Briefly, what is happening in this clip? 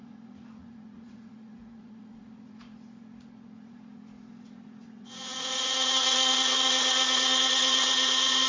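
Electric blender grinding ginger, garlic, chillies and herbs into a green paste.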